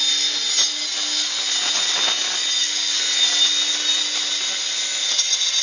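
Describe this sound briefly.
Corded Maktec circular saw running steadily and ripping through a wooden panel, its motor whine mixed with the hiss of the blade in the wood.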